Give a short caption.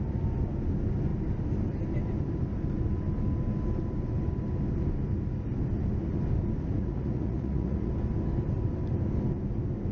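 Cabin noise of a Boeing 787-9 on landing: the steady rumble of its Rolls-Royce Trent 1000 engines and airflow.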